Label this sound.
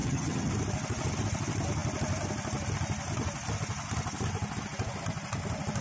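boat engine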